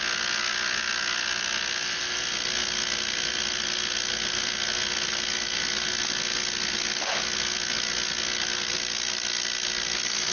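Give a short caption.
Ultrasonic cleaner running with a pistol frame submerged in its tank: a steady buzz.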